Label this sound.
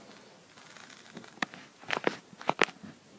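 dog rustling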